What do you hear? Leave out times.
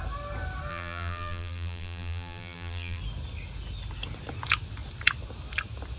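A baby monkey chewing cooked frog.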